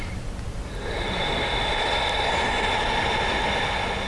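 A person's slow, deep breath, a long breath out with a faint whistle in it, over room noise.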